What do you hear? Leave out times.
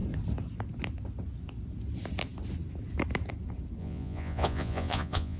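Handling noise of a phone held against clothing and a fuzzy blanket.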